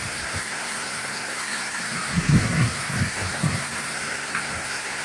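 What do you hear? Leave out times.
Heavy rain pouring steadily onto corrugated-metal roofing and the ground, with water streaming off a roof edge. A few dull low thuds stand out now and then.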